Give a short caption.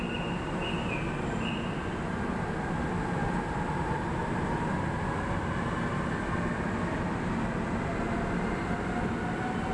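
MRT-3 train running through the station, a steady loud rumble with long thin squeals that slide slowly up and down in pitch.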